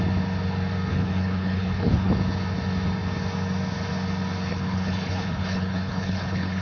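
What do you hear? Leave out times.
Volvo MC70C skid steer's diesel engine running steadily as the machine lifts a stack of lumber boards on its pallet forks. A few sharp knocks now and then.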